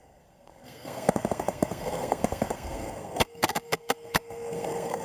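Paintball markers firing in rapid strings of sharp pops: a fast run of shots about a second in, then about seven louder shots a second later, close to seven a second.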